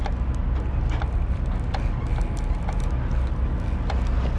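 Fishing boat under way at sea: a steady low rumble of engine and wind on the microphone, with scattered sharp clicks and knocks.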